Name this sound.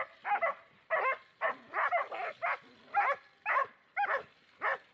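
dog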